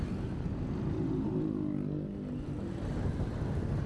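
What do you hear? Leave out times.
Motorcycle engine running at road speed, with steady wind rumble on the microphone.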